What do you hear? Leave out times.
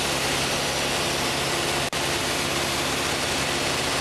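Ultralight aircraft's engine and propeller running steadily in level flight, heard from inside the cockpit with wind noise.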